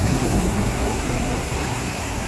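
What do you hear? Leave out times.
Sea surf breaking and washing over a flat rock shelf, foam hissing as the water spreads.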